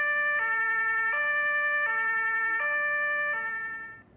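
Ambulance siren sounding a two-tone hi-lo pattern, switching between a higher and a lower note about every three-quarters of a second, then fading out near the end.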